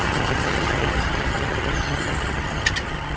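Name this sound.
truck engine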